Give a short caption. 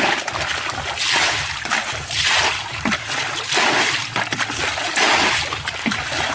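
Water bailed with a plastic bucket from a shallow, muddy stream.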